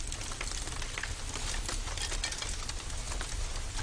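A deep, steady low rumble with scattered crackles and ticks over it.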